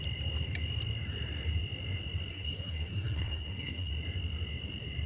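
Crickets trilling in one steady, unbroken high tone, over a low rumble and a few faint clicks.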